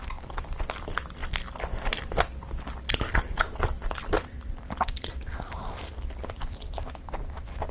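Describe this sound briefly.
A person eating with her hands: chewing and biting into butter chicken, soft luchi and a chicken drumstick, with many short mouth clicks all through.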